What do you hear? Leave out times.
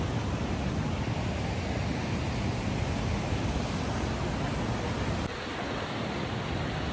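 Waterfall and river rapids rushing over granite boulders.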